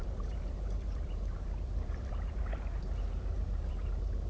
Nathan-Kahn-Straße, Köln, Germany - Rhein recording
Recording by the river, a barge passing by, wind through grass, and people walking along.
(Recorded with Zoom H5 and Soundman OKM I solo)
Nordrhein-Westfalen, Deutschland, 22 March 2020, 16:30